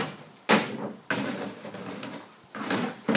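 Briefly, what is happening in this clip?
A hard plastic kiddie pool being shoved, lifted and dropped by a dog on concrete: a string of irregular scrapes, bumps and knocks with no steady rhythm.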